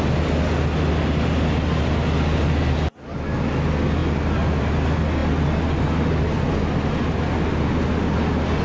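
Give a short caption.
A train's diesel engine idles at a railway platform as a steady low drone under general platform noise.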